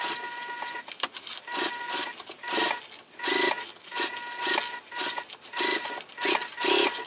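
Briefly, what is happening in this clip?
Juki sewing machine stitching slowly in short starts and stops, its motor whining, mixed with frequent light clicks of plastic sewing clips being pulled off the seam and dropped onto the machine bed.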